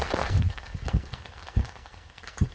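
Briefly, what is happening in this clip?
Raindrops tapping one by one on the tent's fabric, heard from inside the tent.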